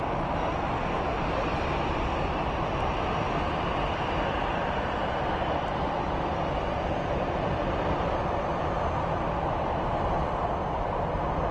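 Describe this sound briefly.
Airbus A340-300 taxiing, its four CFM56 turbofan engines at low taxi power: a steady rush of jet noise with a faint whine.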